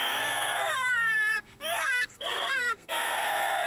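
Loud crying wails, animal-like: a harsh, scratchy cry lasting about a second, then wavering wails that slide and fall in pitch, broken by short gaps.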